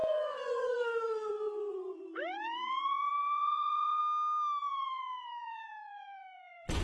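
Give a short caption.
Siren-like wailing tones as an intro effect.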